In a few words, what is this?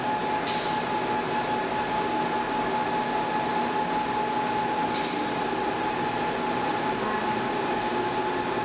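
CNC machine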